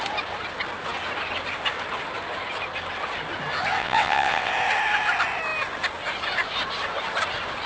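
A large flock of chickens clucking all at once in a dense, continuous chatter, with one long rooster crow standing out around the middle.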